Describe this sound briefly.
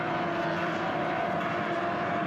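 Several SST 60 tunnel-hull race boats' two-stroke outboard engines running at racing revs, a steady high whine of several overlapping tones whose pitches waver slightly as the boats run the course.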